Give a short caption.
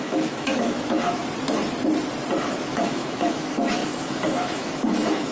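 Whole spices (bay leaves, dried red chillies, cardamom, cinnamon and cloves) frying in hot oil and ghee with a steady sizzle, while a spatula stirs them, knocking and scraping against the pan in irregular clicks.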